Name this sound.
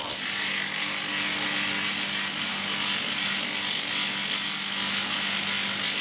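bench grinder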